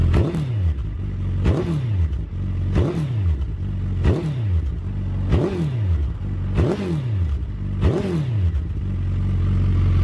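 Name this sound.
motorcycle engine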